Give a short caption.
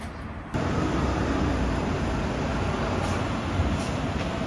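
Steady road traffic at a station bus terminal, buses and cars running with a continuous low rumble.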